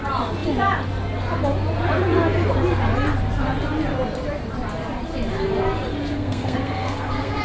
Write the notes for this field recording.
Walking through the market, Traffic sound